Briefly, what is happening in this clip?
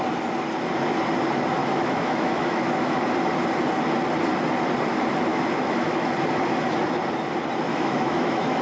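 Steady cabin drone of a jet airliner in flight, heard from a seat by the window: engine and airflow noise running evenly.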